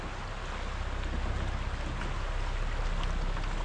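Shallow creek water rushing over a rocky riffle, a steady rushing hiss, with a low rumble of wind on the microphone.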